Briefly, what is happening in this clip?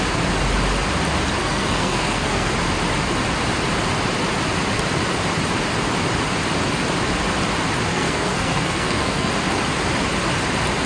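Shallow river rushing over rocks and stones: a steady, even rush of water.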